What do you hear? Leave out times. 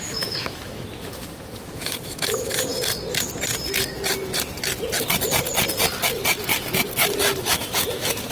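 A blade scraping and cutting gania fish (freshwater garfish) as they are cleaned.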